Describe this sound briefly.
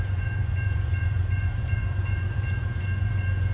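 Train rumbling and growing steadily louder as it approaches.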